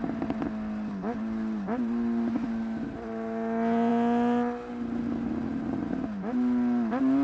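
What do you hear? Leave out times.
Suzuki GSX-S1000's inline-four engine accelerating hard through quickshifter upshifts. The engine note climbs, breaks with a short bang at each shift, and climbs again.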